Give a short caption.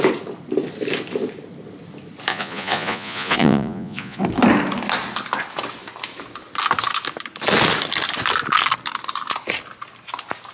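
Jangling, clicks and knocks as a car's rear door is opened and things on the back seat are handled.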